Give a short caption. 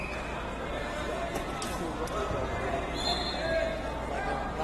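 Background chatter of many people echoing in a large gym hall.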